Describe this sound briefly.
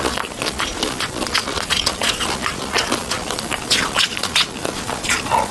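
Close-miked eating sounds of a person biting and chewing chocolate cake: many small irregular clicks and crunches.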